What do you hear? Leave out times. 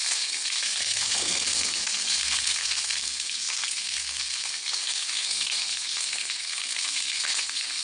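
Small whole sprat fish deep-frying in oil in a skillet, the oil sizzling and crackling steadily.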